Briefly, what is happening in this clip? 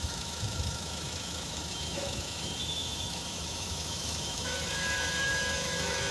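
Freshly overhauled Mahindra Scorpio S10 mHawk 2.2-litre four-cylinder turbo-diesel engine running steadily at idle, with its turbocharger and intercooler connected.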